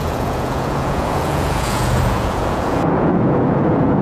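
Mazda RX-8's rotary engine running at low revs, a steady low rumble. About three seconds in the sound turns suddenly duller and a little louder.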